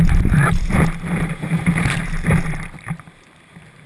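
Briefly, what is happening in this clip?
Water splashing and rushing over a GoPro Hero 2 mounted low on the nose of a skimboard as it skims through shallow surf, with muffled buffeting from the camera housing.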